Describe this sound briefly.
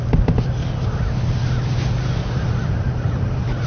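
A sharp knock.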